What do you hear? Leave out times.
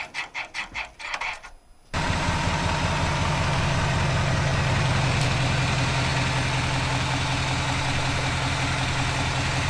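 6.6 L Duramax L5P turbodiesel V8 idling steadily.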